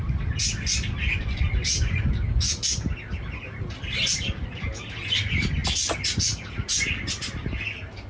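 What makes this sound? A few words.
bird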